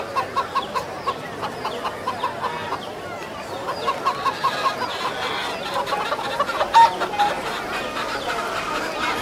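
A flock of hens clucking, in rapid runs of short clucks at about five a second, with one louder call about six and a half seconds in.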